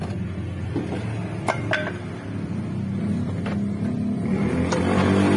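A few sharp metal clinks, two close together about one and a half seconds in, then single ones about three and a half and four and a half seconds in, as the steering knuckle and tools meet the new lower ball joint on a Mitsubishi L300 front suspension. The clinks sit over a steady droning background.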